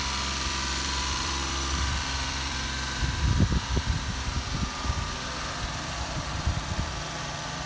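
The 657 cc three-cylinder Suzuki F6A engine of a 1992 Suzuki Carry dump truck idling steadily. A run of irregular low bumps comes over it from about two and a half to six and a half seconds in.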